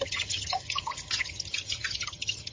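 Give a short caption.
Water from a small pump-driven hypertufa patio fountain splashing and dripping into its tub.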